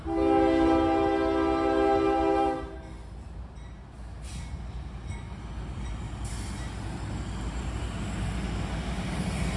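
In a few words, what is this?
freight train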